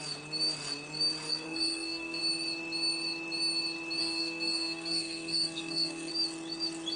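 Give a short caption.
Table saw with a 9-inch carbide blade cutting a round tenon on a log turned in a TC-22 tenon cutter.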